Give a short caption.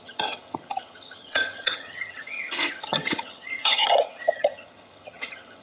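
Metal spoon clinking and scraping against a glass jar and a porcelain bowl as tomato paste is spooned out, with a handful of sharp clinks.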